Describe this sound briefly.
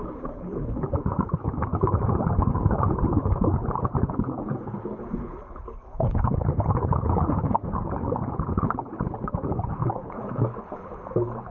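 Water noise picked up by a camera underwater: a continuous low bubbling and gurgling.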